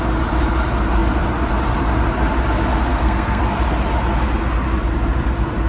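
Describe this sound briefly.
Steady road noise of a car driving on a highway: tyre and engine rumble, heaviest in the low end, with a wide hiss above.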